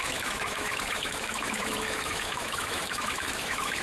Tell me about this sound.
Texture of Water
A close perspective of a flowing stream with some birds in the background.
Australia, nature